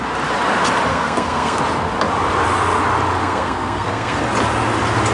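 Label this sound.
vehicle engine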